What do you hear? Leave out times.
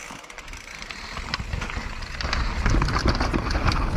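Downhill mountain bike rolling fast over a rocky, stony trail: tyres crunching and rattling over loose stones and rock slabs, with the bike clattering over the bumps.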